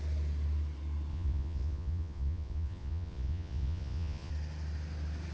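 Diesel engine of a standing passenger train idling: a loud, steady low rumble with a slight flutter in level.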